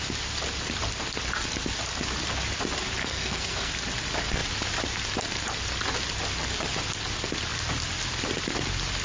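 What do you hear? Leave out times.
Steady rain falling on a wet asphalt road strewn with fallen leaves.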